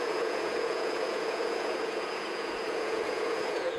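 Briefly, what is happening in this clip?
Electric stand mixer running steadily, its beater whipping vanilla extract into creamed butter and sugar.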